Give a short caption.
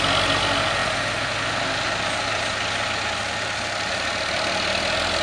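Heavy diesel truck engine running steadily under load while towing a stalled truck up a grade on a sling.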